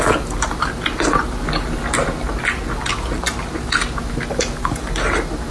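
Chewing of red-braised pork belly (hong shao rou), with wet mouth clicks at irregular intervals.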